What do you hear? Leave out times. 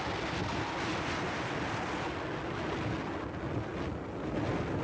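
Strong wind buffeting the microphone over the rush of heavy seas around a bulk carrier underway.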